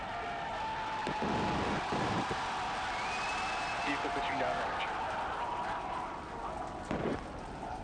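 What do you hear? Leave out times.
The 33 methane-fuelled Raptor engines of SpaceX's Super Heavy booster firing at full thrust through liftoff and ascent, heard as a dense, even rumble.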